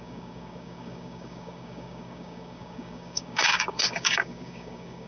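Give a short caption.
Beads clicking against each other and the tray as they are handled.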